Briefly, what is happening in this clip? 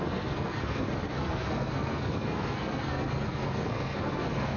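Honda CTX700N motorcycle's parallel-twin engine running steadily at highway speed, a low drone under a constant rush of wind and road noise.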